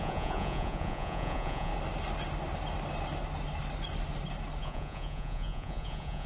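Express passenger train hauled by a WDP4D diesel locomotive moving away along the line, its coaches rumbling and rattling over the rails and slowly fading. A steady low hum comes in about halfway through.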